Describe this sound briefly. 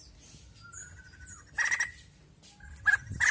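White-crested laughingthrush calling.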